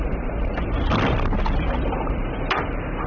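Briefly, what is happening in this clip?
Loud, rumbling cabin noise of a car recorded by its dashcam.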